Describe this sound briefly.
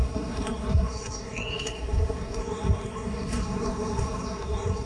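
Bee fly (Bombylius major) hovering, its wingbeat giving a faint, steady buzzing hum that wavers slightly in pitch.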